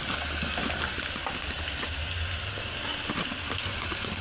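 Chopped onions sizzling in hot oil in an aluminium pot, a steady hiss, while a wooden spoon stirs them with a few small scrapes and knocks against the pot.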